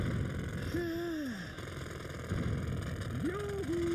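Pneumatic jackhammer hammering steadily into the road. A voice holds two drawn-out, bending notes over it, about a second in and again near the end.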